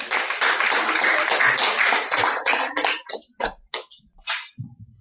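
Audience applauding: a dense spell of clapping for about three seconds, then thinning to a few scattered claps that die out.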